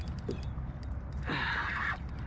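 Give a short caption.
Steady low rumble of wind and water around the kayak while a spinning reel is worked against a hooked sheepshead.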